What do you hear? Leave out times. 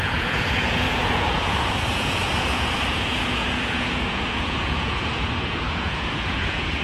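Airbus H145 rescue helicopter running on the ground with its twin engines and rotors turning, a steady deep rumble with a faint hum, as it prepares to depart. Wind buffets the microphone.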